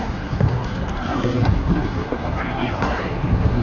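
Steady road and engine noise from a moving vehicle in a cycle race convoy, with wind on the microphone. Faint, indistinct voices come through about one and a half seconds in and again about three seconds in.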